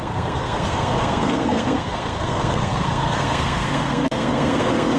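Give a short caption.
Dirt bike engine running under constant throttle changes, revving up and dropping back again and again, with a few sharp thumps along the way.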